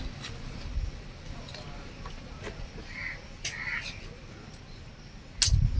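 Small wood fire in a mud cooking stove giving scattered sharp crackles and pops while thin sticks are pushed into it. A louder low thump comes near the end.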